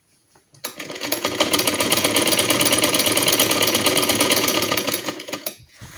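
Black straight-stitch sewing machine running a fast, even line of stitches through cotton fabric, starting about half a second in and winding down near the end. It is sewing the seam that fixes a band collar to a kameez neckline.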